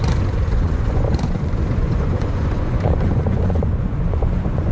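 Racing kart engine running as the kart rolls along, heard through a camera mounted on the kart, with a steady low rumble.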